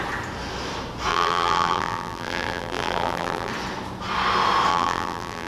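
A man breathing hard with exertion during cable face pulls, two strong exhales, about a second in and about four seconds in, with lighter breaths between, in time with his reps.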